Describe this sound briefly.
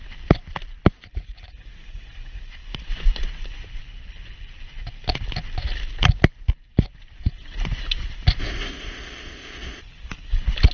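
Mountain bike riding fast down a dirt trail: tyres rolling over the dirt under a steady hiss, with frequent sharp knocks and rattles from the bike over bumps and drops.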